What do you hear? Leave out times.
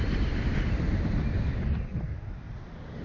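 Wind rushing over the microphone of a camera mounted on a Slingshot reverse-bungee ride capsule as it is launched and tumbles through the air.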